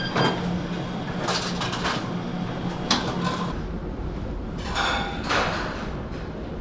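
Scattered clinks and clatter of dishes, trays and cutlery in a self-service cafeteria, over a steady low hum. About halfway the hum stops and a deeper rumble carries on beneath the clatter.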